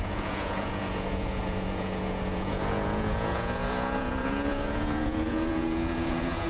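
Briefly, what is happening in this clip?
Yamaha 125 sport bike's single-cylinder four-stroke engine under way.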